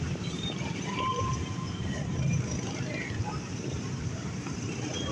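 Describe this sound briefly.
Motorcycle running through city streets, its engine mixed with steady road and wind noise and passing traffic.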